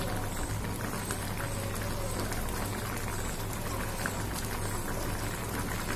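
Shukto (mixed vegetables in a milk-and-water broth) coming to the boil in a kadai: a soft, steady bubbling with small pops and crackles.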